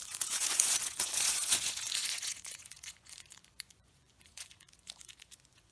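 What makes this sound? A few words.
packaging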